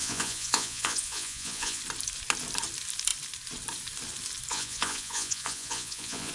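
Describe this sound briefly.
Sliced shallots and mustard seeds frying in coconut oil in a metal pan, sizzling steadily while a metal spoon stirs and clicks against the pan.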